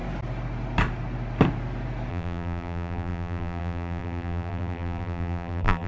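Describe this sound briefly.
Kitchen food-prep sounds over a steady low hum.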